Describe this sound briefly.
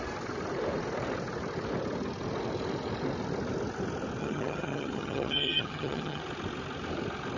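Blue Ford tractor engine running steadily while the tractor drives and turns with a mounted plough.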